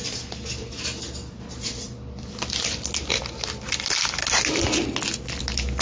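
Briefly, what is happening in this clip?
Foil-lined plastic wrapper of a Chewy granola bar crinkling and crackling as it is handled and pulled open.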